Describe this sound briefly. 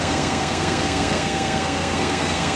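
Hammelmann DockBoy high-pressure water-blasting head running: a steady hiss of water jets over a machine hum with a few steady tones.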